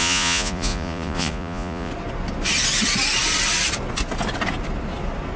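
Small cordless screwdriver running in two short spells of about a second each, near the start and about three seconds in, driving screws into the rack, with a few light clicks of metal parts between.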